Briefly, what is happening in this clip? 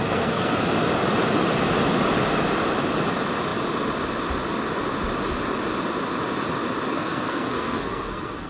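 Jetboil backpacking stove's gas burner running at full flame, a steady hissing rush as it heats a cup of water.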